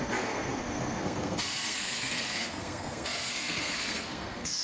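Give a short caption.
Flour bag-packing line machinery running steadily.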